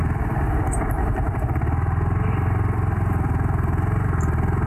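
Yamaha R15 V3's single-cylinder engine running steadily while the bike is ridden along a rough road.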